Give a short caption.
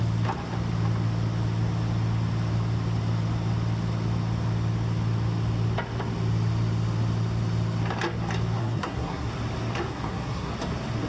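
Kubota KX040-4 mini excavator's four-cylinder diesel engine running steadily as the machine swings and works its boom and bucket.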